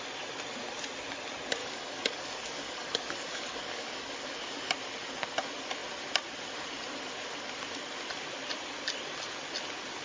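Machete blade striking and splitting a bamboo tube: a series of sharp, irregular knocks, closer together in the first half and sparser later. A steady hiss runs beneath.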